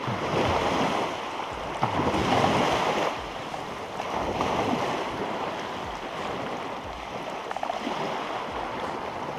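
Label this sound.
surf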